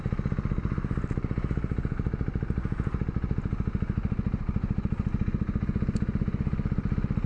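KTM motorcycle's single-cylinder engine idling steadily, its firing pulses even and regular.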